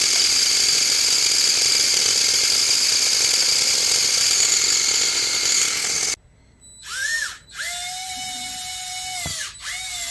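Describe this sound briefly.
Electric motors and plastic gears of a motorized Lego Technic material handler running.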